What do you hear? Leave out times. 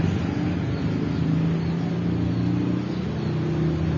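Street traffic: vehicle engines running and passing.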